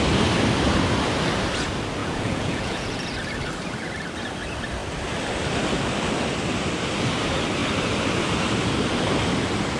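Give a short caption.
Ocean surf breaking and washing up a sand beach.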